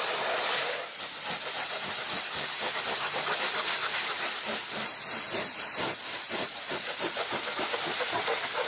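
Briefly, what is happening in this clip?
High-pressure washer jet blasting mud off a truck's wheel rim and tyre: a steady hissing spray whose tone shifts as the jet moves over the rim and tyre.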